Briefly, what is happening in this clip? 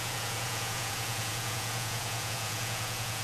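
GM 502 cubic-inch big-block V8 crate engine with a Holley four-barrel carburetor, in a 1971 Chevrolet Chevelle.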